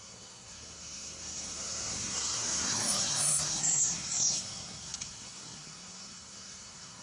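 A motor vehicle passes by, its engine hum swelling to a peak around the middle and fading away. Near the middle, a few short, high chirps that sweep downward are the loudest sounds.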